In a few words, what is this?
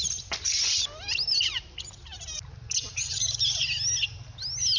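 monkey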